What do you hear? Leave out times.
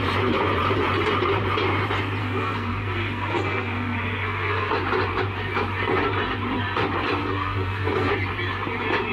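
Small tracked excavator's diesel engine running steadily under load while its steel bucket scrapes and digs into a loose soil mound, with frequent knocks and clanks from the bucket and arm.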